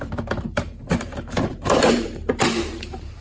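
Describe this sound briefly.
Hard plastic clicking and clacking as the attachments and hose fitting of a Kenmore canister vacuum are handled, taken out of and pushed back into their on-board storage and seated on the hose inlet.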